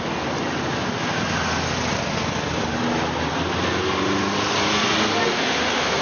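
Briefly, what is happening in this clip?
Street traffic: a motor vehicle passing.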